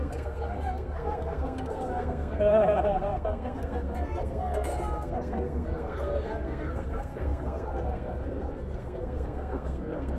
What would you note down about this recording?
a team was cooking food in huge pots all evening. people eating, sounds of tin plates and relaxed conversations, at the Klimacamp Manheim. (Sony PCM D50, DPA4060)